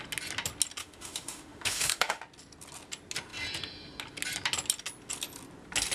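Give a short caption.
Lee Loadmaster progressive reloading press being cycled: a rapid run of metallic clicks, clacks and clinks from the ram stroke.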